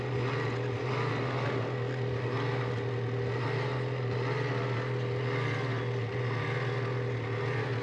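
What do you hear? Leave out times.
Snowmobile engines running steadily at a constant pitch.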